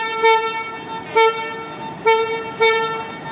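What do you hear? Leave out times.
Indian Railways electric locomotive horn.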